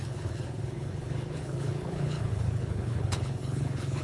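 An engine running steadily at a low, even rumble, with one sharp click about three seconds in.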